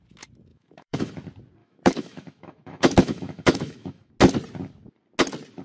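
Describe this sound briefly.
Rifle shots fired singly on a range.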